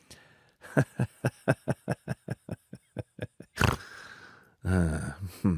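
Kitten lapping milk from a glass bowl: quick wet laps, about four a second, then a louder slurp. Near the end comes a low, throaty grumbling sound lasting about a second.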